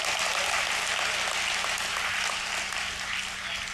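A congregation applauding, the clapping gradually dying away.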